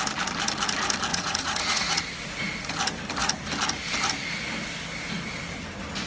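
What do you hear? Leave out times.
Industrial sewing machine stitching the seam of a leather cricket ball.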